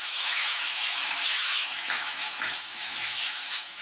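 Sliced onions and green chillies sizzling in a non-stick pan, stirred with a wooden spatula that makes repeated scraping strokes through the hiss of the frying.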